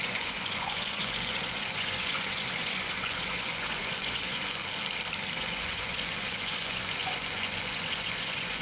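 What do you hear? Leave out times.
A steady stream of water pouring onto mated industrial connectors and the wet panel around them, with a continuous, even splashing noise: a water-spray test of the connectors' waterproof sealing.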